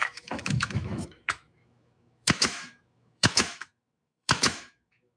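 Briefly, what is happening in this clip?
Pneumatic nailer firing pins into a small plywood box.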